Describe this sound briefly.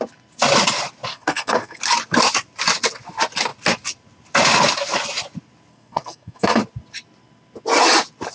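Hard plastic card cases and cardboard boxes being handled on a table: a run of irregular clicks, taps and scrapes, with short rustles of cardboard.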